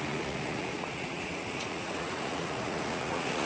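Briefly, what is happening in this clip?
Small waves washing onto a sandy beach: a steady rush of surf.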